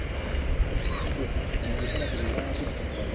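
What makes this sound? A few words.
bird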